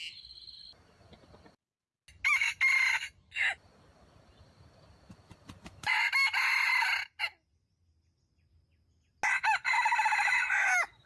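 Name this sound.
rooster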